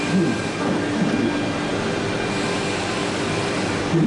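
Steady exhibition-hall din: a constant low hum and noise with faint voices in the background.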